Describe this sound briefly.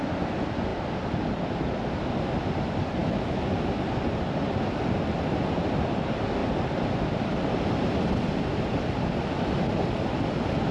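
Steady road noise of a car driving: tyres on pavement and wind rushing past, an even rushing sound with no engine note standing out.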